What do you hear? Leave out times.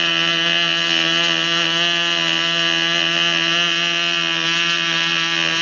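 OS 25 FP two-stroke model airplane glow engine running steadily on its break-in run, a loud, even buzz at a constant speed.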